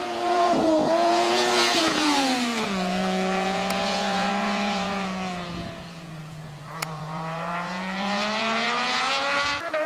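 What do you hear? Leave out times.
Racing sidecar engines revving hard as the outfits pass one after another. The engine note climbs and drops again and again through gear changes and lifts for corners.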